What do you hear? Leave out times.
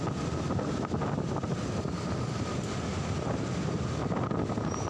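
Motorcycle riding at street speed in traffic, its engine and the road and wind noise making a steady mix on the bike-mounted camera, with a thin steady whine throughout.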